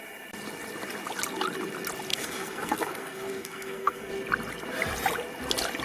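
Soft water sloshing and dripping around a floating carp retainer sling being handled in shallow water, with scattered small splashes and drips.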